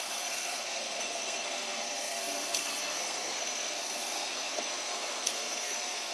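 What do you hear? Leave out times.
Doosan CNC lathe with its spindle running while a turning tool takes a steady trial cut on the workpiece, hand-fed by the handwheel, to touch off the tool for its offset. A steady hissing machining noise with a few faint high tones.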